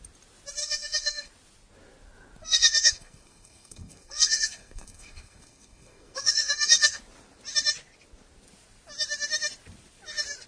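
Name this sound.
lamb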